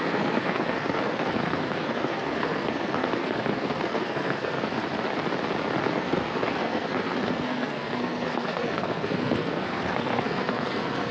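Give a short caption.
Heavy rain falling steadily, a dense patter of countless drops striking the surfaces around.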